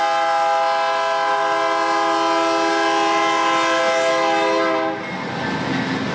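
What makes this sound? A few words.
freight train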